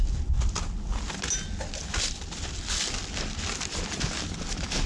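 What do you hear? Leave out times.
Footsteps crunching and shuffling in shallow snow, a string of short, irregular crunches.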